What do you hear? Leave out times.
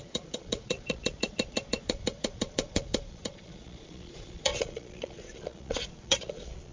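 A metal ladle stirring stew in a black metal pot, clinking against the pot's side.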